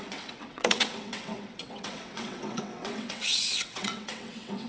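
Badminton string (Gosen Ryzonic 65) being woven through a racket's string bed during restringing: small clicks and ticks of string against string, a sharp click about a second in, and a brief swishing zip about three and a half seconds in as the string is drawn through.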